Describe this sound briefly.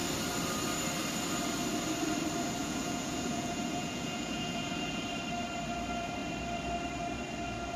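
Deutsche Bahn ICE electric train pulling out of the platform.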